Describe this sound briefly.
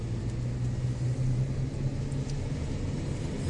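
Steady low rumble of a moving car heard from inside the cabin: engine and road noise with a constant low hum.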